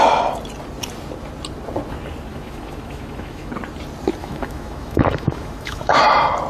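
Two loud breathy exhales from a man, one just after the start and one near the end, the second just after he has taken a long drink from a can. Faint small clicks of swallowing and handling of the can come between them.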